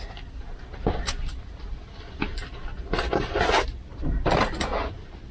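Fabric curtains rustling as they are handled and unfolded, in several short rustles, with a light knock about a second in.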